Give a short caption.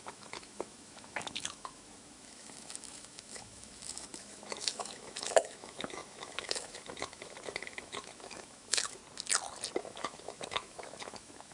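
Close-miked eating sounds: a person biting and chewing rainbow crepe cake, with irregular sharp mouth clicks and smacks.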